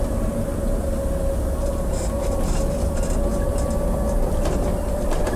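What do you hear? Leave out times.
Scania coach running down a mountain road, heard from inside the cab: a steady engine and drivetrain drone with a constant whine over deep road rumble.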